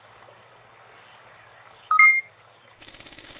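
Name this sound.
ambience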